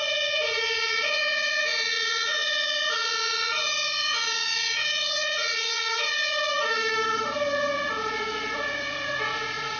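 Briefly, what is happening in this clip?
German fire trucks' two-tone Martinshorn sirens sounding on an emergency run, several two-note sequences overlapping out of step.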